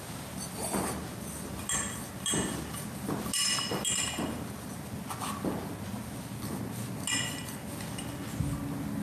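Metal communion vessels (chalice, paten and ciborium) clinking as they are handled and set down on the altar during the purification after communion: several sharp clinks with a short ringing tail, the loudest about three and a half seconds in.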